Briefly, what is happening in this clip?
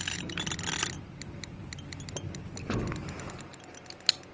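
Daiwa Windcast spinning reel clicking and ticking while a large fish is played on the rod.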